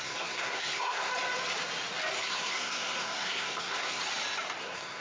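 Steady roadside traffic noise, with a few brief tones and faint clicks over it.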